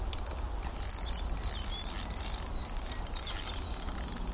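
Fixed-spool fishing reel giving a high, rapid ticking buzz that starts and stops in short runs while a hooked tench is played on a bent feeder rod.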